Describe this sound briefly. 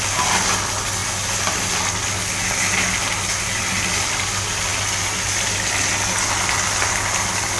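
Thick chili sambal bubbling and spitting steadily as it cooks down in a pan, still driving off its water, with a spoon stirring through it now and then. A steady low hum runs underneath.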